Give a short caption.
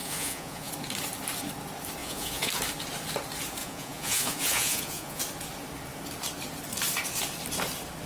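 Burmese kittens wrestling on a rug: scattered short scuffling, rustling and claw-scratching sounds in irregular bursts.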